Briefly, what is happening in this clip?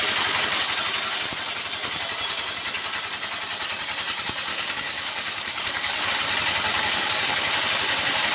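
Portable sawmill running: its stationary diesel engine drones steadily while the saw rips lengthwise through a log.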